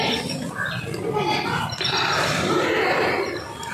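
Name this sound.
bird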